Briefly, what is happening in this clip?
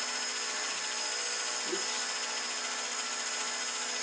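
Home-movie film projector running: a steady mechanical whir and clatter of its motor, fan and film transport.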